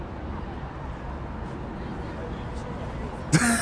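Steady low outdoor background noise, then about three and a half seconds in a sudden, short vocal outburst from one of the men.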